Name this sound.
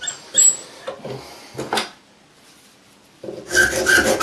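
hand file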